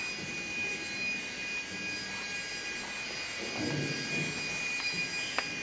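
A steady high-pitched whine made of several fixed tones, over faint distant voices, with a single sharp click shortly before the end.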